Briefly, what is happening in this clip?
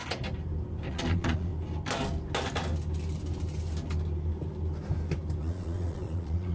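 Boat outboard motor running steadily at low speed, with scattered clicks and knocks from handling the rod and reel while a fish is on the line.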